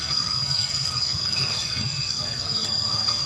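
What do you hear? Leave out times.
Insects buzzing in a steady high-pitched drone.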